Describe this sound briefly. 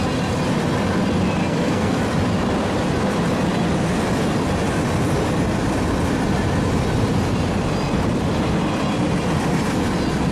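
A freight train's tank cars and boxcars rolling past close by: steel wheels running and clattering on the rails, a steady unbroken rolling noise, with a faint steady squeal on top.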